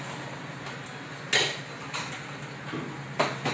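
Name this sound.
dishes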